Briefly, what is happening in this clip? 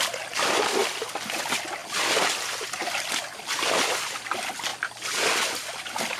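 Fish splashing in a shallow muddy stream.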